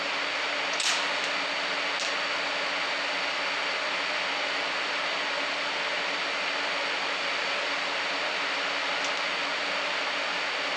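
Longevity TigWeld 250 running a straight-DC TIG weld on steel box tubing: a steady hiss with a faint hum, broken by a sharp crackle about a second in and a smaller one about a second later.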